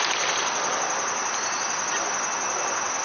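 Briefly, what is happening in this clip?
Electric RC speedboat's motor whining on the water.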